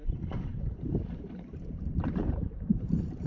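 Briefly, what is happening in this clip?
Wind buffeting the microphone over a small fishing boat at sea, with water knocking against the hull.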